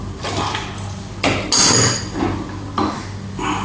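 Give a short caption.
Hands working on the plastic panel and filter fitting of a Soprano laser machine: a series of clicks and knocks.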